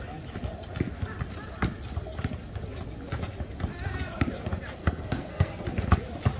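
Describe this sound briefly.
Basketball bouncing on an asphalt court in sharp, irregular knocks.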